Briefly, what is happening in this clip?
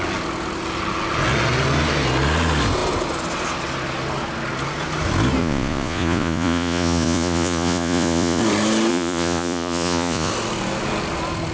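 Engines of modified off-road 4x4 trial vehicles revving hard and dropping back again and again as they claw up steep sandy banks, at times two engines at once.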